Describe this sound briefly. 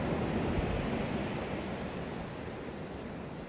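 Ocean waves breaking on a pebble beach, a continuous surf wash that swells and eases several times, with a few brief sharper splashes.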